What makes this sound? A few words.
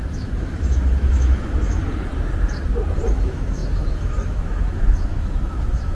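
bird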